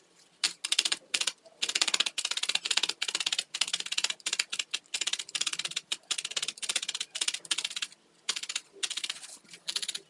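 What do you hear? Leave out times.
Felting needle stabbing wool into a foam pad.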